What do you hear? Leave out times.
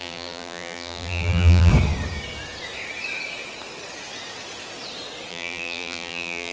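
Birds chirping and calling over a faint outdoor ambience.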